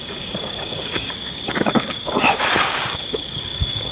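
Steady high chirring of crickets and other night insects, with scattered rustles and light knocks from fish being handled into a plastic basket in the grass.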